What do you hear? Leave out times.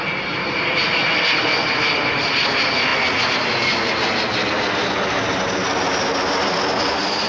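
Avro Vulcan XH558 flying past.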